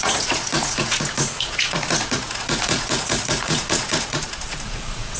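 Light clicks and knocks of plastic parts as the drain pan of a split air conditioner's indoor unit is handled and taken down, with a fast run of clicks about halfway through.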